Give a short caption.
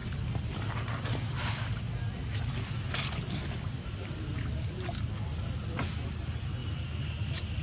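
Insects droning steadily on one high pitch, over a steady low rumble, with scattered small clicks and taps.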